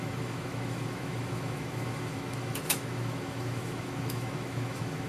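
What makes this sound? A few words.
machine hum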